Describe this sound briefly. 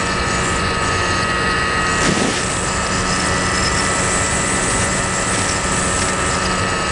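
Motor and propeller of an FPV model aircraft, recorded by its onboard camera: a steady whine of several tones that shift slightly in pitch with the throttle, over wind rushing past the camera.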